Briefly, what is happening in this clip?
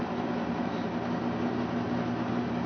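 Steady drone of kitchen machinery, a constant low hum with one held tone, with a few faint taps of a knife on a cutting board as octopus tentacles are sliced.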